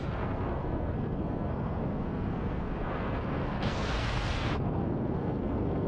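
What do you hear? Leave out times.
Wind buffeting a helmet camera's microphone during parachute canopy flight.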